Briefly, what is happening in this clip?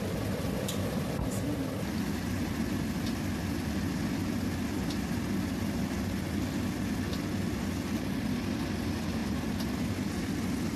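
Steady low rumble of a kitchen stove running under a wok of squid tentacles simmering in sauce.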